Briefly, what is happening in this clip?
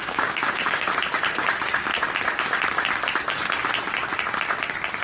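A small audience applauding.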